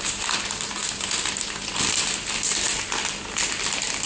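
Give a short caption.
Clear plastic packaging bags crinkling and rustling as gloved hands handle and pack bags of powder, with a few short knocks scattered through.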